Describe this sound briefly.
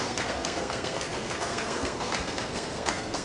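Murmur of a crowd in a large hall, with many scattered taps and claps.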